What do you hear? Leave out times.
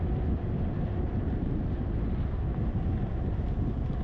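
Steady wind rush over a windscreen-mounted camera's microphone on a moving BMW C 400 X scooter, with the scooter's engine running underneath.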